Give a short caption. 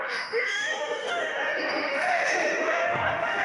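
Basketball game sounds on a hardwood gym court: the ball bouncing on the floor, sneakers squeaking and voices calling out.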